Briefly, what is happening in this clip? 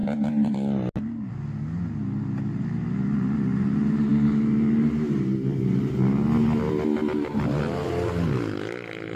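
Honda CRF150 dirt bike's single-cylinder four-stroke engine revving up and down as it is ridden through corners, its pitch climbing and dropping with each throttle change.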